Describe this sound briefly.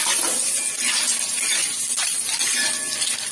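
Peeled boiled eggs frying in a little oil with turmeric and chilli powder in a metal kadai, sizzling with a steady hiss, while a metal spatula scrapes and taps against the pan as they are turned.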